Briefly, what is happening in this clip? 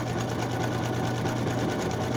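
Electric sewing machine running steadily at speed, sewing a zigzag stitch: a rapid, even needle clatter over the steady hum of its motor.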